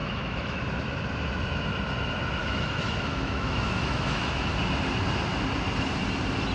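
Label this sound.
train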